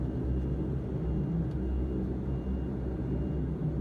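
Cabin noise of a Bombardier Q400 turboprop on the ground, most likely taxiing: a steady low drone from its Pratt & Whitney PW150A engines and propellers, with a faint thin high tone above it.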